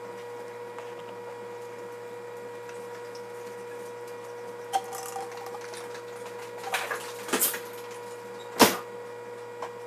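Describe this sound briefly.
A steady electrical hum with a handful of short, sharp clicks and crackles scattered through it.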